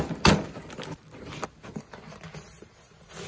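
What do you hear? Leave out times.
Rustling and scraping of a nylon tactical backpack being handled and its pouch fumbled open, with a few sharp clicks.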